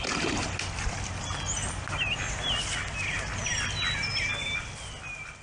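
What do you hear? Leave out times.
Birds chirping and calling over a low steady rumble.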